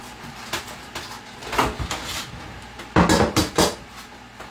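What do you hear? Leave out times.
Dishes and cutlery clattering and knocking together on a kitchen counter.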